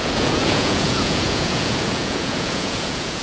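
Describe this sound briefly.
Surf breaking on a sandy beach.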